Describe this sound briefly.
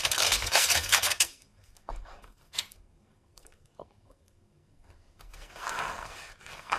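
Close-miked mukbang eating sounds: crunching bites and chewing of a cheese-sauce-dipped sub sandwich.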